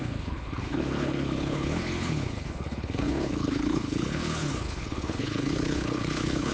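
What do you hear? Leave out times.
Race quad's engine being ridden hard over rough desert ground, its pitch wavering with the throttle.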